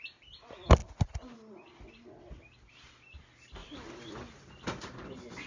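Repeated short, high chirps, with two sharp knocks about half a second in and low voice-like sounds under them.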